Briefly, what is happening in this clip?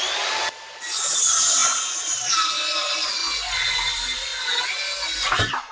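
Makita 18V LXT sub-compact brushless 6-1/2-inch cordless circular saw spinning up with a rising whine.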